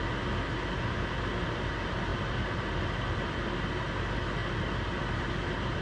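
Swiss chard sizzling and steaming in a stainless-steel skillet on an electric stove: a steady, even hiss.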